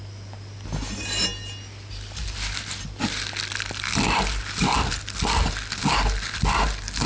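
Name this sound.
knife chopping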